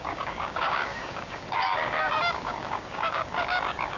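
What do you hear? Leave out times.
A large flock of greater flamingos calling together during their group courtship display.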